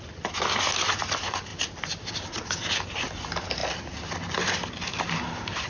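Paper dollar bills rustling and crinkling as a stack of cash is shuffled and counted by hand, a run of soft, crisp rustles.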